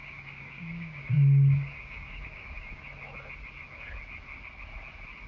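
Eurasian bittern booming: a soft short lead-in note, then one deep boom about a second in. A steady high-pitched trilling runs in the background.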